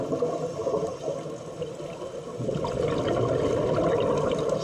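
Scuba diver's exhaled air bubbling out of the regulator, heard underwater through the camera housing. A louder, denser stretch of bubbling starts about two and a half seconds in, and a hiss starts near the end.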